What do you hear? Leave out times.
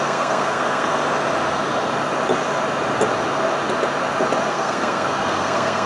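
Heat gun blowing steadily, a constant fan-and-air rush as it heats the aluminium case of a nitro RC engine to loosen the bearing.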